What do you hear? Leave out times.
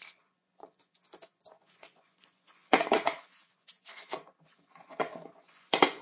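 Metal F-style bar clamps being set and tightened on a glued block of wood on a wooden workbench: an irregular run of short scrapes, clicks and knocks.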